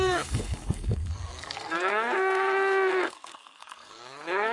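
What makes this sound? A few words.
cow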